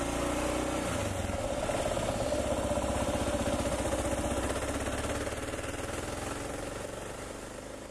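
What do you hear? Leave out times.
Kawasaki KLR 650's single-cylinder four-stroke engine running under way on a dirt road.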